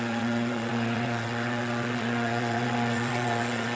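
An engine droning steadily, holding one low pitch throughout.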